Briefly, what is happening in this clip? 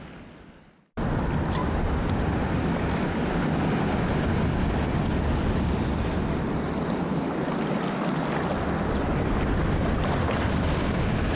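Ocean water sloshing and surf breaking around a small board, with wind buffeting the microphone.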